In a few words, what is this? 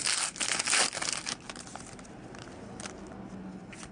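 card pack wrapper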